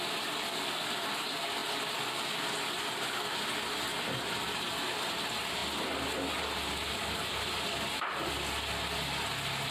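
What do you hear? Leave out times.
Steady rush of running water.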